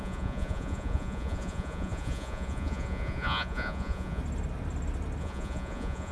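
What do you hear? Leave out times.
Road and engine noise heard from inside a car's cabin while driving.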